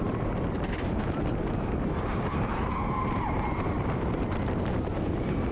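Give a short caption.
Wind blasting the onboard camera microphone over the rumble of the Iron Gwazi coaster train running at speed on its Rocky Mountain Construction steel track. Riders scream several times along the way.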